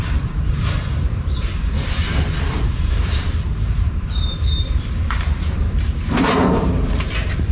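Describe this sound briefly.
Sheet-metal running board being test-fitted by hand against a pickup truck's rear fender and body: a series of irregular metal knocks and scrapes as it is shifted into place.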